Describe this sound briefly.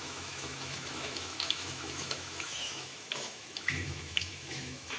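Breaded chicken deep-frying in hot oil in a wok, with scattered crackles and pops, while a metal ladle lifts pieces out of the oil, which drips off them.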